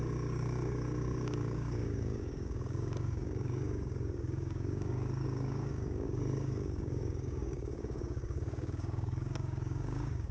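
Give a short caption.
Motor trike engine running steadily at a constant loud level.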